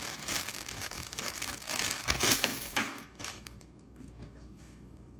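Packaging crinkling and rustling as it is handled and opened, dense for about three and a half seconds and loudest just before the middle, then dying down.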